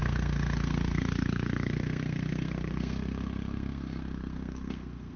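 Honda Dio scooter engine running close by, then fading over the last few seconds as the scooter rides away.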